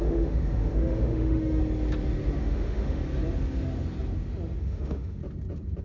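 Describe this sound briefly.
V8 engines idling in the drag-strip staging lanes, a low steady rumble heard from inside a car's cabin.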